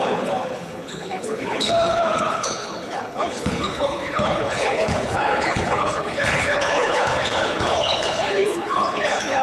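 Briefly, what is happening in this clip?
Basketball game sounds in a large echoing sports hall: a ball bouncing on the court floor again and again, with players' shouts and chatter throughout.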